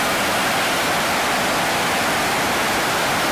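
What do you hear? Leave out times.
Floodwater rushing over rock cascades: a steady, unbroken whitewater rush.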